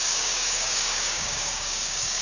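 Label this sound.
steam locomotive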